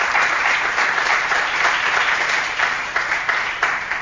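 Audience applauding with dense clapping that thins out and fades near the end.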